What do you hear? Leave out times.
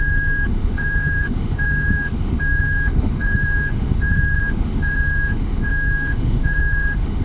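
A car's reverse-gear warning beeping: evenly spaced single-tone beeps as the car backs up, over the steady low rumble of its engine and tyres heard from inside the cabin.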